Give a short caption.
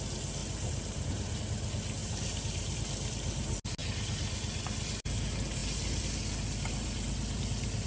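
A fishing boat's engine running with a low steady drone under a loud water-like hiss, the sound changing abruptly at several cuts.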